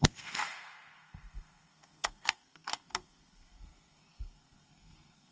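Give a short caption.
A Sako Quad bolt-action .22 LR rifle fires a single shot with a short reverberant tail.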